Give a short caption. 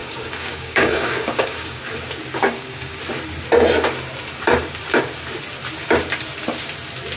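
A steel spatula stirring and scraping in a kadhai.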